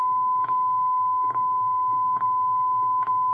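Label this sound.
test tone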